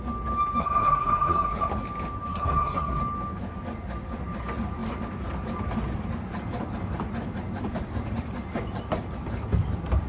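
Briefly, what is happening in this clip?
Narrow-gauge steam locomotive hauling its train: a steady rumble and wheels clicking over the rail joints.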